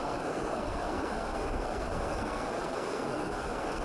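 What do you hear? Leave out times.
Shallow stony stream rushing steadily over a riffle.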